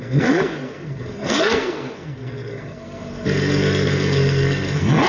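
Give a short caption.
Ferrari 812 Superfast's naturally aspirated 6.5-litre V12 through a Novitec exhaust, idling high and steady after a cold start.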